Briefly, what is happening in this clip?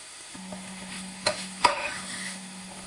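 Slotted metal spatula stirring and scraping green beans and onions in a stainless steel skillet, with about five sharp clanks against the pan over a soft, steady sizzle.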